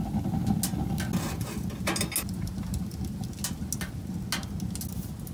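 Wood fire crackling in a small steel wood stove with a glass door: scattered sharp pops, the loudest a little over two seconds in, over a low steady rush.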